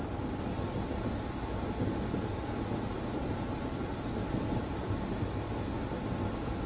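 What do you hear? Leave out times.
Steady ventilation noise: a low rumble and rushing air with a faint steady tone, unchanging throughout.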